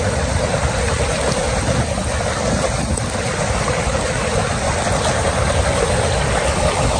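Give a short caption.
Floodwater churning and rushing down into a street drain: a steady, even rush of water.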